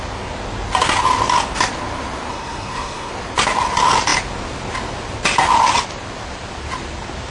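A metal spoon clinking against a small metal cup of milk, in three short bursts of quick clinks about two seconds apart.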